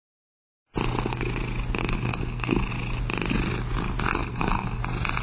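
A senior domestic cat purring steadily, cutting in abruptly about half a second in after dead silence.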